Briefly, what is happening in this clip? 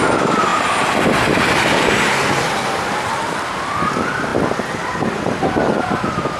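An emergency-vehicle siren wailing, its pitch sliding slowly down and back up, over the steady noise of slow road traffic.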